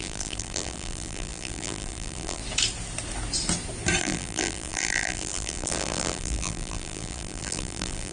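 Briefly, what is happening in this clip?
Metal spoon clinking and scraping against a ceramic plate while scooping up rice, in scattered short strokes.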